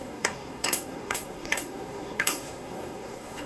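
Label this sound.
spoon and bowl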